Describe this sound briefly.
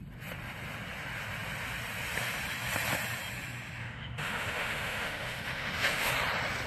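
Smoke balls hissing as they burn and pour out coloured smoke, in three stretches with brief breaks between them.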